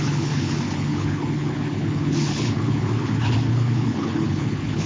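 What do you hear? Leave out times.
Oxy-fuel cutting torch cutting steel plate: a steady hissing roar of the flame and oxygen jet with the crackle of sparks and slag, over a steady low hum.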